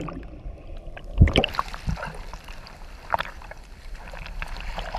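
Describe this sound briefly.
Ocean surf sloshing and splashing around a camera at water level.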